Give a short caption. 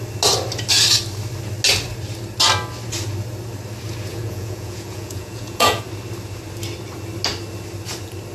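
Metal spatula scraping and clanking against a metal wok as stir-fried noodles are pushed out into a glass bowl: irregular scrapes and knocks.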